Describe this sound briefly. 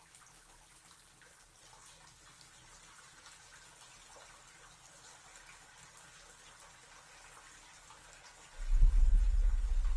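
Water running from a tap: a steady hiss that slowly grows louder.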